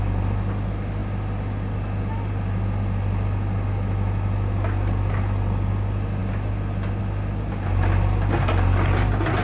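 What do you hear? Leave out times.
JCB backhoe loader's diesel engine running steadily, revving up under hydraulic load as the backhoe arm works.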